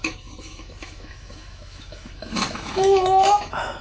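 German beer poured slowly from a bottle into a tall wheat-beer glass: a quiet trickle with faint ticks. About two and a half seconds in comes a louder stretch with a short, steady hum lasting about half a second.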